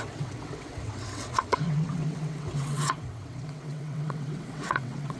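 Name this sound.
knife chopping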